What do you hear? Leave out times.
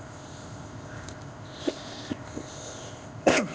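A man straining and grunting as he pulls himself out of creek mud, with scattered scuffs, rustles and snaps of grass, roots and dirt on the bank.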